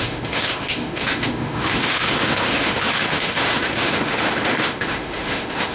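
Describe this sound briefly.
Baking paper crinkling and rustling in irregular bursts as it is peeled off a sponge cake while the cake is rolled up by hand.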